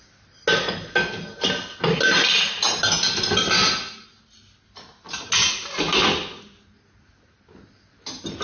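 Stainless steel saucepans and lids clanking against each other and the dishwasher's wire rack as they are loaded into the bottom rack, in three spells of clatter with a brief metallic ring in the first.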